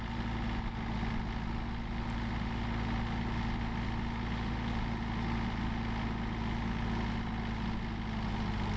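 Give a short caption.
Mini excavator's diesel engine running steadily while the arm and bucket dig, its note stepping slightly up and down in pitch.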